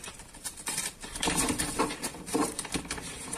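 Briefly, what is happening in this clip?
A sheet of paper being handled and folded by hand: scattered soft crackles and rustles as it is turned and creased.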